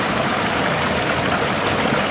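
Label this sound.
waterfall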